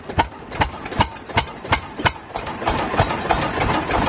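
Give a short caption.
Single-cylinder Deutz stationary diesel engine running just after a cold start.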